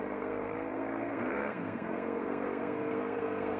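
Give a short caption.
A vehicle engine running hard.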